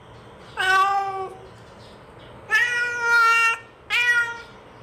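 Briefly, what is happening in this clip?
A cat meowing over and over.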